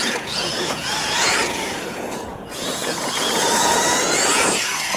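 Radio-controlled monster truck's electric motor and drivetrain whining as it drives hard across dirt, with tyre and dirt noise. The whine eases off about two and a half seconds in, then revs up again, rising in pitch before dropping back near the end.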